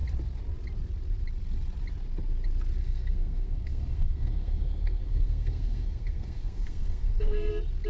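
Steady low rumble of a car's engine and tyres on a wet road, heard from inside the cabin in rain, with a light tick about twice a second. Near the end a vehicle horn sounds twice, the second blast shorter.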